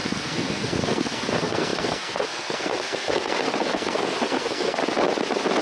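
Muddy, flood-swollen river after a typhoon, rushing and churning in whirlpools below a bridge: a steady, dense rush of water full of fine crackles.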